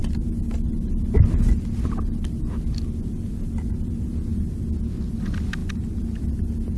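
A calico cat digging with its paws in soil and wood debris inside a hollow log, making faint scattered scratching and rustling over a steady low rumble. A single dull thump comes about a second in.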